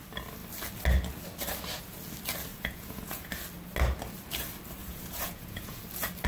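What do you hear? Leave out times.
Hands kneading pie dough in a glass bowl: quiet rustling and small clicks.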